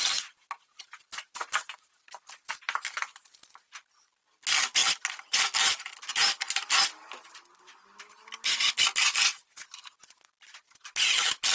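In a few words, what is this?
cordless drill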